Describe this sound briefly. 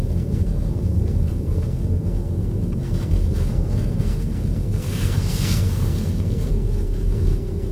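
Steady low rumble of a car's engine and tyres heard from inside the cabin, driving slowly on an unpaved road, with a few brief noisier moments along the way.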